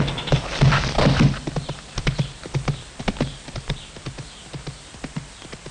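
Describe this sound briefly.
Horse whinnying loudly.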